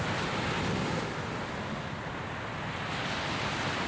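Ocean surf washing onto the beach, a steady rush that swells in the first second, eases, then builds again near the end, with wind buffeting the microphone underneath.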